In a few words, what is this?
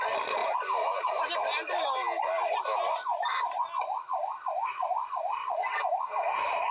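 siren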